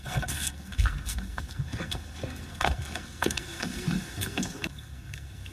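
Footsteps and scattered light knocks and clatters as a plastic jerry can and a small metal pot are picked up and carried, with one sharp knock about two and a half seconds in.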